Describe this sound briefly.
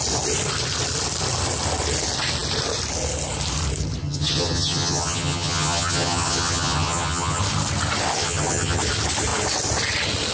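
Water jet spraying onto a small felt rug as it is rinsed, a steady hiss with a few brief pauses, over a steady low hum.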